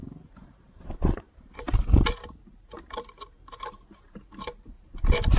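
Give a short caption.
Great tits at a seed-filled platform feeder: short scattered bursts of tapping and scrabbling on the seed tray.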